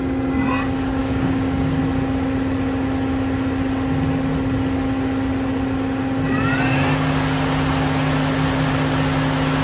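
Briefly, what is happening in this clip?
Mazak SQT-200 CNC lathe running with a steady hum.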